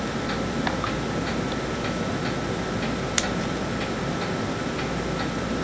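Steady ticking, about two ticks a second, over a low steady hum and a faint thin whine, with one sharper click a little over three seconds in.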